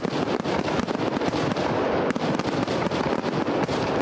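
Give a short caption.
Fireworks display.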